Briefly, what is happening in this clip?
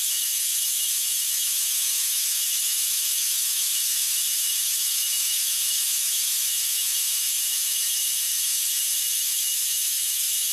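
A few light clicks and taps of handling.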